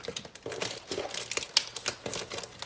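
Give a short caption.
Packaging of a 2019 Bowman Platinum box of baseball card packs being unwrapped and opened.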